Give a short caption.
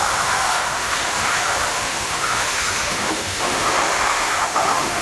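Pressure-washer wand spraying, a steady hiss of the high-pressure water jet striking a snowmobile's body and the concrete floor.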